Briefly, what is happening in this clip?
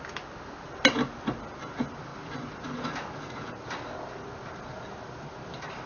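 Scattered, irregular light metal clicks and taps as a bolt is fitted and turned by hand in a steel pedal-assembly bracket, with a hand tool knocking against the parts now and then.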